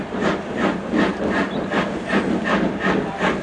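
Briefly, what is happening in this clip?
Two steam locomotives double-heading a train, the leader a Midland Railway 3835 Class (4F) 0-6-0, No. 43924, working under steam with a fast, steady rhythm of chimney exhaust beats and a hiss of steam, growing louder as the train approaches.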